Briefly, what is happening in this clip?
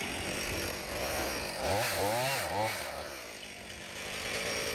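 Husqvarna two-stroke chainsaw revving in short bursts.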